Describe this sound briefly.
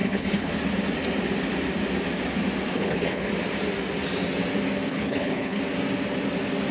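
Steady rumbling hum of a gold-melting furnace and workshop machinery.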